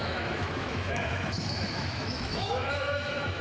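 Live basketball game sound in a gym: the ball bouncing on the hardwood court, sneakers squeaking, and players' voices ringing in the large hall.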